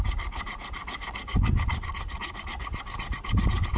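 Hand hacksaw cutting a shallow guide line across a small brass plate clamped in a bench vise, a fast, even scraping of the blade's strokes.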